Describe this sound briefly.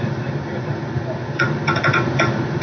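Hand clapping in short rhythmic patterns: groups of sharp, fairly faint claps.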